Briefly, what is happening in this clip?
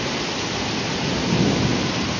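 Heavy rain falling steadily.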